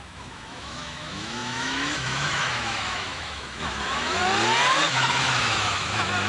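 Large police motorcycle engine revving in repeated short rising throttle blips as it is ridden through tight, slow cone turns. It grows louder as the bike comes close, loudest about four and a half seconds in.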